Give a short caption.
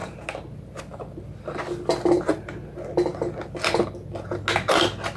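Paperboard trading-card blaster box being torn open by hand: irregular scraping, rubbing and small cracks of the cardboard.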